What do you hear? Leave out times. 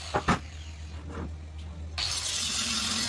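Angle grinder cutting into steel frame rail in several passes.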